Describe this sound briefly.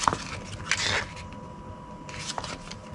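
Pages of a folded paper instruction booklet being handled and turned, giving a few short rustles of paper.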